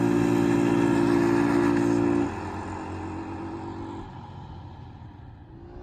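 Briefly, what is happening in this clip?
Two ATV engines, a 200 cc KXD and a 125 cc quad, rev hard from a standing start in an acceleration race. The pitch climbs steeply, holds high as they pull away.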